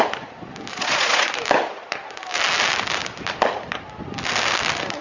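Aerial fireworks bursting: three sharp bangs less than two seconds apart, with a hissing crackle between them.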